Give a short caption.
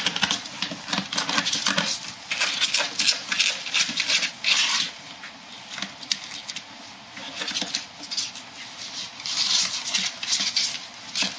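Kitten and ferrets scrabbling and tussling in and around a cardboard box on a wooden floor.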